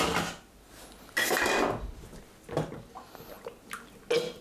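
Kitchen handling noises: a plastic mixing bowl and cartons knocked, set down and shifted on a stainless-steel worktop, in a few short clattering bursts with small knocks between, the longest about one and a half seconds in.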